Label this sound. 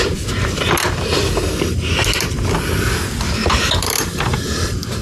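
hand tools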